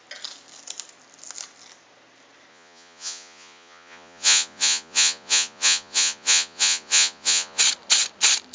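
Aerosol can of acrylic spray paint sprayed in quick short bursts, about three hisses a second, coating small model-car seats black. Before that, paper masking tape crinkles as it is peeled off the part.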